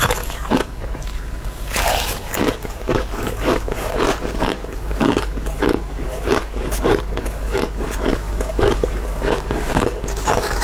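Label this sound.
ice chewing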